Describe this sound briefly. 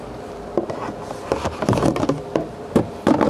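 A plastic wash basin being taken out of a plastic bedside drawer, with irregular scraping and rustling and several sharp plastic knocks.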